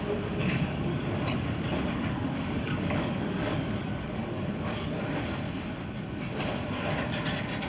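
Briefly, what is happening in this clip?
Freight cars of a Wisconsin & Southern train rolling past below: a continuous rumble with repeated clicks from the wheels on the rails.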